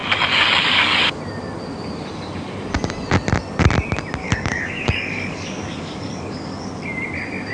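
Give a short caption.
Outdoor background with birds chirping on and off throughout.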